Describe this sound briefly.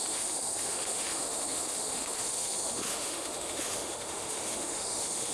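A steady, high-pitched chorus of insects buzzing and trilling in the woodland.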